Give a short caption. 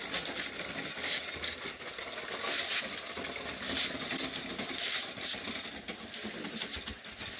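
Wheels of a handmade miniature wooden truck rolling and rattling over rough concrete as it is pulled along, with scattered sharp clicks and knocks.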